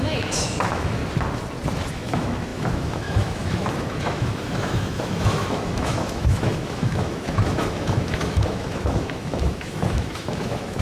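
Footsteps of a group of people walking up to the front: many irregular thuds, the loudest about six seconds in, over a low murmur of voices in the room.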